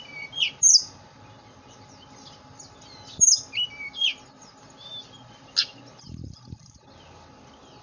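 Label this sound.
flycatcher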